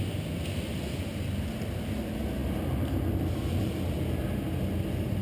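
Steady low rumbling background noise with no distinct shots or impacts.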